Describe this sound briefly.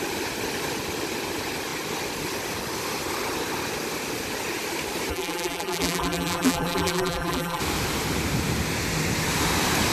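Small surf breaking and washing up a sandy beach, a steady rushing wash that swells now and then.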